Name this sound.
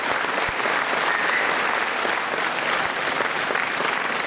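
applause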